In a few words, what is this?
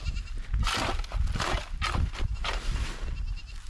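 goat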